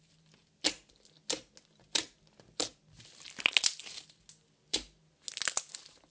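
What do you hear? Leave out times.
Slime being pressed, folded and stretched by hand, giving sharp wet clicks and crackling pops.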